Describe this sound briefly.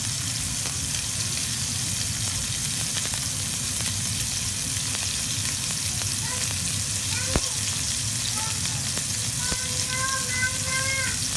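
Two pepper-seasoned steaks searing in oil in a hot skillet: a steady sizzle, with three sharp pops spread through it.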